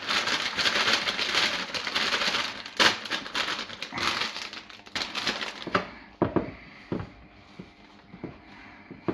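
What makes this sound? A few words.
plastic bag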